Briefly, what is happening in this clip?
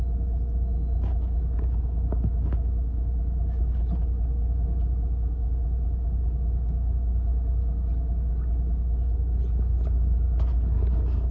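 Fishing boat's engine running steadily: a low rumble with a constant hum.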